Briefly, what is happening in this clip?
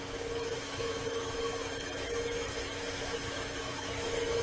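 A steady mechanical hum with two fixed pitches, like a small appliance or fan motor running.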